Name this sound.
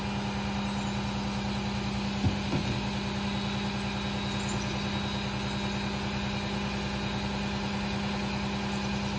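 garbage truck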